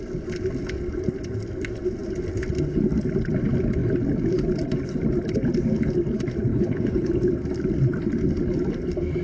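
Underwater sound through a camera's waterproof housing: a steady low drone with scattered sharp clicks.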